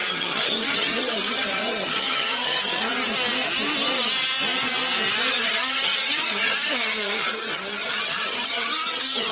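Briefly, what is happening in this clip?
Several 1/5-scale RC off-road trucks racing together, their small two-stroke gasoline engines revving up and down, overlapping, with pitches constantly rising and falling.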